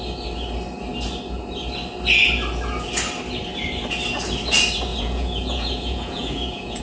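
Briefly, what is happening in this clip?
Twelve-day-old basset hound puppies squeaking and whimpering in short high chirps.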